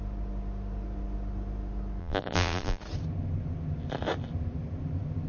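Room tone of empty interiors: a steady low hum with a few fixed tones, cut about two seconds in by a short burst of static, after which a different room's low, uneven rumble continues.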